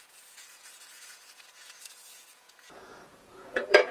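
A steel baffled sump pan being handled: from about three and a half seconds in, a quick run of light metallic clinks and rattles as its internal baffle flaps flap. Before that there is only a faint hiss.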